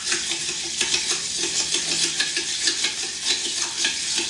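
Bar spoon stirring crushed ice and bourbon in a silver julep cup: a steady crunching, clinking rattle of ice against the metal, about three or four strokes a second. The drink is being stirred down to chill it until the cup frosts.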